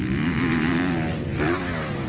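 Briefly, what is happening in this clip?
Dirt bike engine revving up and down as the bike accelerates and shifts, its pitch rising and falling with each burst of throttle.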